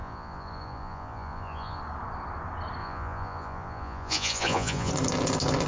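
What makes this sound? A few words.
liquid pouring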